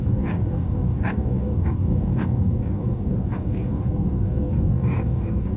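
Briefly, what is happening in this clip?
Black fine-liner pen drawing on watercolor paper: short, irregular strokes and taps of the tip on the paper, over a faint steady low hum of room tone.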